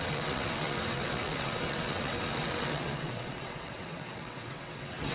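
Ford 4.6 V8 engine of a 2004 F-150 running steadily with light throttle while held in drive on the brake. A louder rush of sound comes in near the end.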